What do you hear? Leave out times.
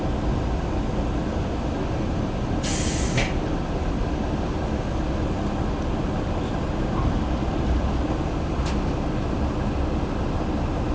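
Sanriku Railway diesel railcar running along the line, heard from on board: a steady rumble of engine and wheels on the rails.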